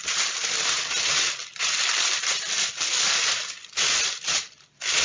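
Packaging being unwrapped by hand, crinkling and rustling in irregular bursts, with two louder bursts near the end.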